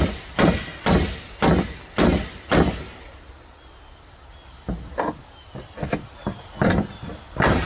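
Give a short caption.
Hammer driving nails into wooden boards.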